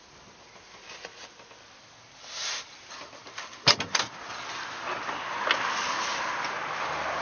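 GAZ-3309 truck cab door being opened from inside: the latch gives two sharp clicks about three and a half seconds in, then the door swings open and a steady outside hiss rises and stays.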